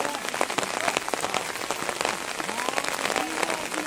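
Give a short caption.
Steady rain falling.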